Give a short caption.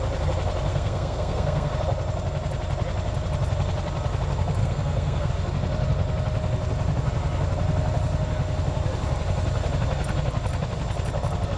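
Boeing CH-47F Chinook's twin rotors and twin turbines running in a low hover: a loud, steady, fast rotor beat with a thin steady whine above it.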